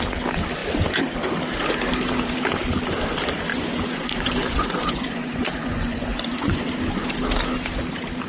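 Small waves washing over a rocky shoreline, with a steady low hum underneath and a few sharp clicks, the loudest about a second in.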